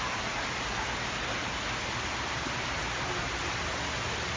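Intense rain pouring down steadily, an even hiss of heavy rainfall on a flooded street and grass.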